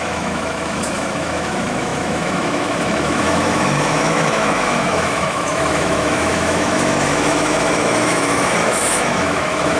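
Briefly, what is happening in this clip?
Bus drivetrain heard from inside the passenger cabin: a Cummins ISBe diesel with a ZF AS-Tronic 6-speed semi-automatic gearbox pulling under way.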